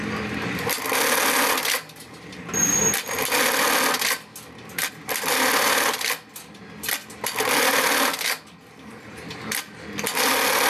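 Juki LK-1850 industrial bartack sewing machine running through short tacking cycles. There are about five bursts of rapid stitching, each lasting about a second, with sharp clicks at the start and end of each burst and quieter pauses between them.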